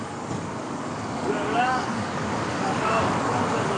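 Road traffic noise from a passing vehicle that swells from about halfway through, with faint, indistinct voices.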